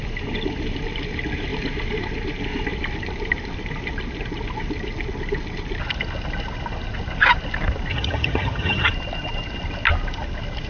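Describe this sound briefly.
Muffled underwater ambience picked up by an action camera inside its sealed housing: a steady low hiss with a few sharp clicks or knocks.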